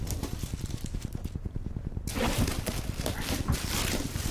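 Clear plastic shrink wrap crinkling and crackling as it is pulled and torn off a model kit box by hand. The crackle gets denser and louder about two seconds in.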